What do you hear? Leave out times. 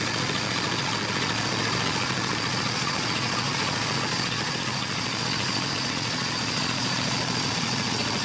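A sawmill's log band saw and its drive running steadily: a continuous machine hum with a thin high tone above it, shifting slightly in pitch a couple of times.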